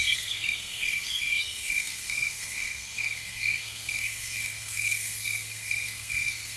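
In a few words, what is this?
cricket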